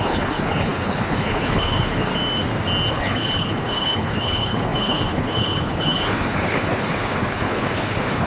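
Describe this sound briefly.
Street ambience.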